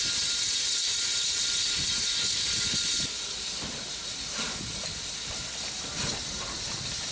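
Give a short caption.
BR Class 9F 2-10-0 steam locomotive No. 92203 Black Prince.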